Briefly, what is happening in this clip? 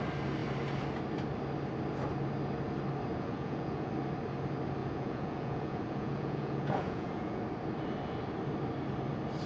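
Steady hum and rumble inside the passenger car of a 373 series electric train, its pitch unchanging, with a few scattered clicks and knocks.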